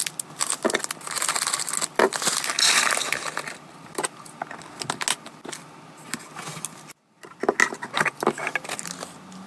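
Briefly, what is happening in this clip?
Hands unpacking and sorting small items: packaging rustling in spells, with many sharp clicks and light knocks as things are handled and set down.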